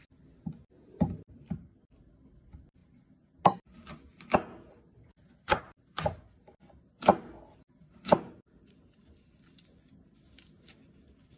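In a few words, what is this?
knife chopping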